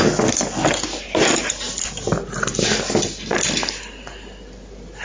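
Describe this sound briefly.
Plastic Lego pieces clicking and rattling as they are handled and moved about.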